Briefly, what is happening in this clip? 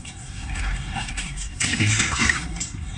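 Water splashing in a ceramic bathroom sink as a rubber enema bulb is rinsed and emptied.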